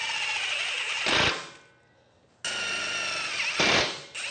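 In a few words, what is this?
impact driver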